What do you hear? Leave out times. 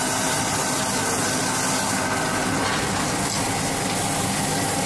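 Crankshaft grinding machine running, its grinding wheel turning against a Swift crankshaft journal under a flowing stream of coolant.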